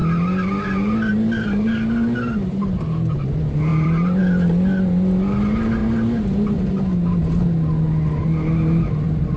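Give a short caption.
Opel Astra GSi engine heard from inside the car on a track lap, revs climbing and dropping again and again as it accelerates and brakes between corners. The tyres squeal now and again through the turns.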